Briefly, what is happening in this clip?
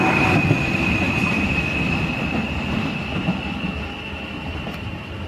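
SBB RABe 514 double-deck electric S-Bahn trains running on the rails, with wheel-on-rail noise and a high steady whine.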